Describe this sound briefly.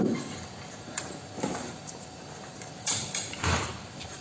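Small irregular clicks, taps and light knocks of metal and plastic parts as a laptop's copper heat-pipe heatsink is handled and seated onto the motherboard.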